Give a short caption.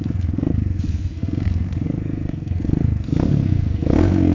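Kawasaki D-Tracker supermoto's single-cylinder engine running as the bike rides a rough dirt trail, with clattering knocks from the bike jolting over the ground.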